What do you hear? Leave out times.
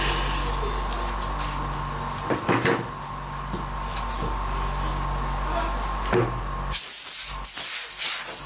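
Compact trim router cutting a circle in MDF on a circle jig: its motor whine rises and falls in pitch in repeated waves as the bit loads and unloads around the cut.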